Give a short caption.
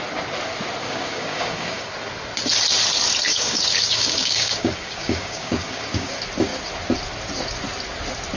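A knife chopping lemongrass stalks on a thick wooden cutting board: a string of sharp knocks.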